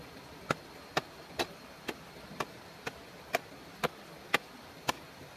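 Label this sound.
chopping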